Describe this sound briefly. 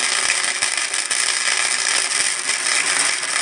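Stick arc welding on the sheet-steel horn of a Thunderbolt 1003 siren, welding up a crack.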